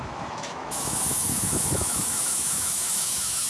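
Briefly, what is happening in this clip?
Airless paint spray gun hissing steadily as it sprays paint.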